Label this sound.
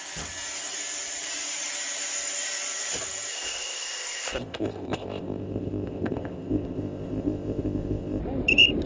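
robot vacuum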